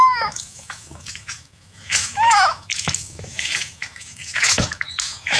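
Baby monkey giving two short, faint whimpering calls, each rising then falling in pitch, amid soft smacking and clicking sounds, with a brief louder rustle near the end.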